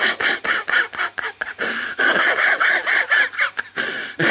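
A man chuckling and laughing softly under his breath, in a quick run of short breathy laughs that grow louder about halfway through.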